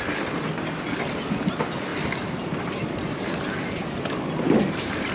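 Steady wind noise on the microphone over ocean surf, with a sharp click just after the start.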